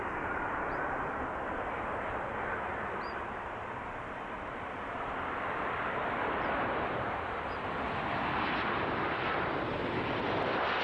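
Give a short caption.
Boeing 737-800 airliner landing, its two CFM56 turbofan engines making loud, continuous jet noise.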